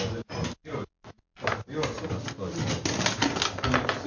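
Backgammon checkers clicking against the board as a move is played, a quick run of sharp clicks, denser in the second half.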